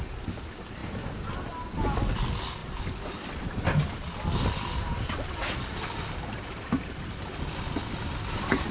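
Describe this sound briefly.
Wind buffeting the microphone over boat and sea-water noise while a hooked striped bass is reeled to the boat.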